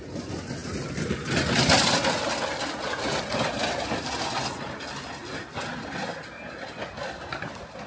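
A motor passing close by. It swells to its loudest about one and a half seconds in, then fades away slowly.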